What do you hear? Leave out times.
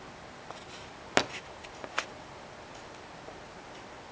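Handling noise of a camera set on a table.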